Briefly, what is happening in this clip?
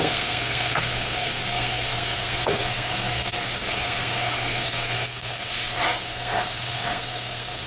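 Twisted breadstick dough shallow-frying in hot oil in a nonstick pan, with a steady sizzle. Scattered sharp clicks come from metal tongs tapping the pan as the sticks are turned.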